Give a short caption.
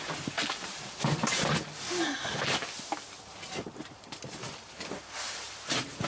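Scattered knocks, thuds and rustling as clutter and plastic sheeting are handled and moved about.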